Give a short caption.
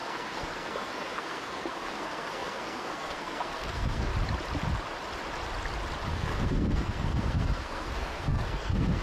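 Shallow river water running over a rocky riffle, a steady rushing.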